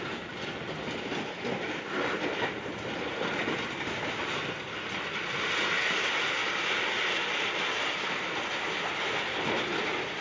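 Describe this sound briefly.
Excavator demolishing a building.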